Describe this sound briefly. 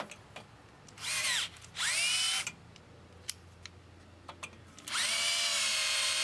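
Cordless drill drilling out the rivets that hold the recoil starter housing on a yard vacuum's engine.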